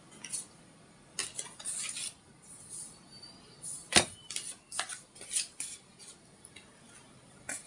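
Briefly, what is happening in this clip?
Tarot cards being handled: faint flicking and rustling as a few cards are drawn and sorted by hand.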